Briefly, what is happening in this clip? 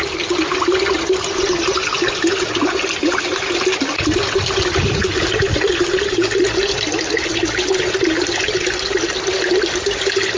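Koi pond filter return water splashing and trickling steadily into the pond, a continuous rushing, gurgling flow.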